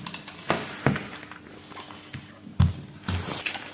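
Handling noise of multimeter test leads and probes being moved about on a workbench: a series of separate clicks and knocks, the loudest a low thump nearly three seconds in.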